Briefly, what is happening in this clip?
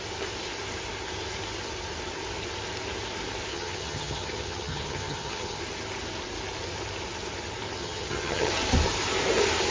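Boiled beef pieces frying in hot oil with browned onions and garlic in a metal pot: a steady sizzle.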